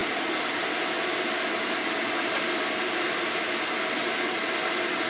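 Steady hum and hiss of a light rail tram standing at a platform with its on-board equipment running, heard from inside the driver's cab.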